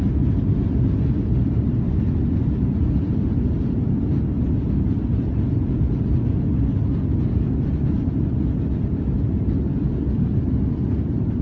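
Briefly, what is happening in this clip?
Airliner cabin noise during the takeoff run.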